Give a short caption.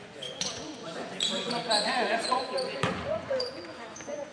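Basketball bounced on a hardwood gym floor: several sharp thuds.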